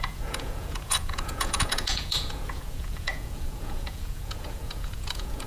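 Irregular light clicks and taps of metal parts and hand tools being handled while an oil pump and its Allen bolts are worked into place on a motorcycle engine. The sharpest clicks come about two seconds in.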